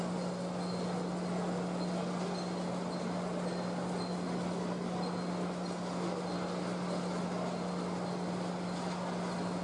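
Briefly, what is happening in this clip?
Steady din of a busy exhibition hall at a model train show, with a constant low hum.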